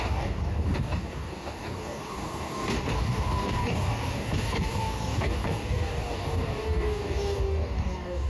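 Hiroshima Electric Railway 3950-series Green Liner articulated tram passing close by, its wheels clicking sharply over rail joints above a steady rumble. A whine falls slowly in pitch as the tram slows toward the stop.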